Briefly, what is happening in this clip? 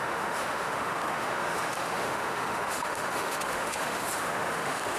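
Wood fire burning in a crisscrossed stack of split kindling: a steady rush of flame with a few sharp crackles.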